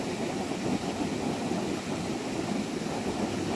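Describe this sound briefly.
Water of a small waterfall on a mountain stream rushing steadily.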